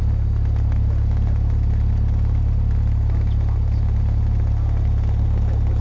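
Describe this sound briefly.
Cessna 172's piston engine and propeller running steadily, heard loud inside the cabin as a constant low drone.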